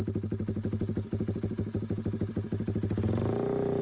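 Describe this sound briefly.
Honda RS150's single-cylinder engine running through a black V-Max aftermarket exhaust, idling with a steady, rapid chugging.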